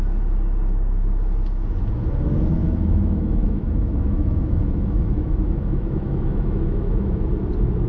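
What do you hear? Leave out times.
Car idling at a standstill.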